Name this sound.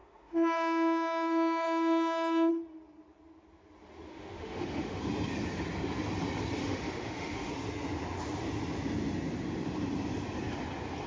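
train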